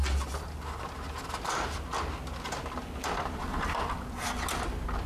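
Light metal clicks and taps, about six spread irregularly, as a galvanized trough is handled and slotted into the front of an all-metal chick brooder.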